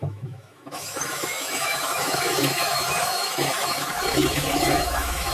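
Five-speed electric hand mixer switched on about a second in and running in cake batter, its motor and beaters making a steady whirring noise. A single knock comes just before it starts.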